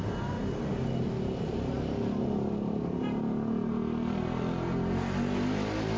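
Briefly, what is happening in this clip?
City street traffic: vehicle engines running and passing.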